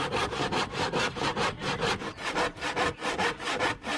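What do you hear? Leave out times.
Dexter handsaw cutting through a melamine-faced chipboard sheet in quick, even back-and-forth strokes.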